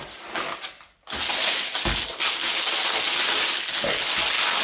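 Clear plastic wrapping on a seat pad crinkling and crackling as it is handled and turned over. The crackle starts about a second in, after a brief silent gap, and runs on densely.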